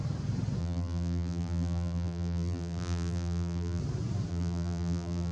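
Steady low rumbling outdoor background noise, with a brief hiss about two and a half seconds in.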